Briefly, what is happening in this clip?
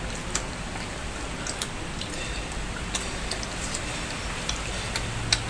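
Close-up chewing of mango sada (sun-dried mango pulp).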